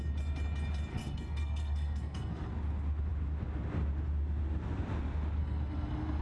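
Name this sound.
crossing bell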